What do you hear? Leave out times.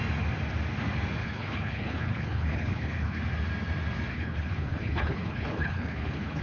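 Freight cars rolling past on the rails: a steady low rumble of wheels on track, with a faint high wheel squeal at times and an occasional click.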